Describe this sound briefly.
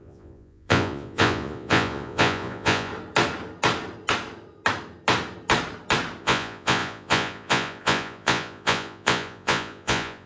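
Claw hammer blows on the wire-mesh top of a wooden rabbit-tractor frame.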